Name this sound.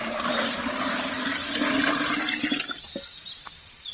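pouring water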